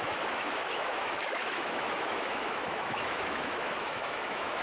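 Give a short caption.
River current rushing steadily over rocks, a continuous even hiss of flowing water.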